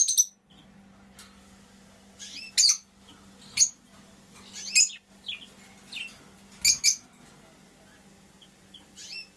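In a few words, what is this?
parrot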